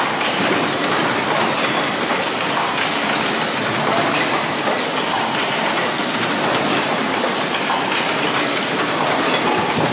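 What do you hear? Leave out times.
ST036B automatic case-making machine for grey-board boxes running: a steady, dense mechanical clatter of quick clicks and knocks, with a few sharper knocks standing out.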